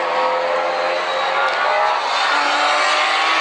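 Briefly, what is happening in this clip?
Several race car engines running hard at high revs, their pitch climbing as they accelerate out of the corner.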